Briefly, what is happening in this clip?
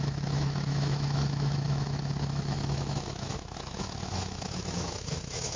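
Scania 142's V8 diesel engine pulling steadily under way, heard from inside the cab.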